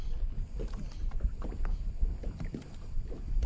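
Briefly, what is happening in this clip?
Harbour water lapping and slapping against a moored small boat and the quay, with irregular small knocks. A low wind rumble runs underneath.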